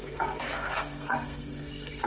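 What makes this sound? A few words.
spatula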